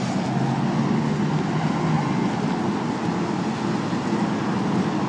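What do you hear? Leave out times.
Steady street traffic noise: a continuous low hum of vehicle engines and tyres.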